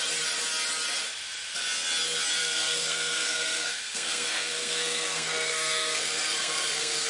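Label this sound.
angle grinder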